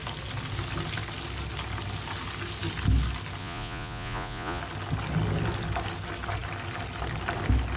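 Chicken tikka pieces sizzling and crackling as they deep-fry in hot ghee in a wok, with a wire skimmer working through the oil. Two dull knocks come from the skimmer, about two and a half seconds in and near the end.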